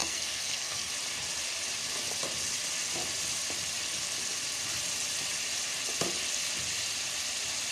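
Chicken, onions and tomatoes sizzling steadily in hot oil in an aluminium pressure-cooker pot, with a few faint clicks of the wooden spoon against the pot.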